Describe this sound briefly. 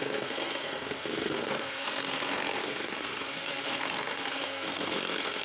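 Electric hand mixer running steadily, its beaters whisking a runny chocolate cake batter of eggs, sugar, oil, milk and cocoa.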